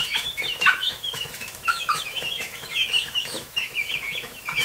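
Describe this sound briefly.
A brood of young australorp chicks cheeping: many short, high peeps, overlapping and coming thick and fast, heard faintly.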